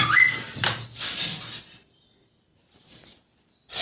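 An Alexandrine parakeet gives one short, loud squawk at the start, followed by about a second of rustling and scuffling as it moves about.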